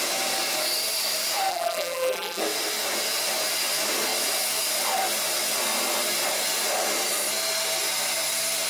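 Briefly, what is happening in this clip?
CNC lathe running and turning a metal bar with an insert cutting tool: a steady machine whir and hiss with a held tone.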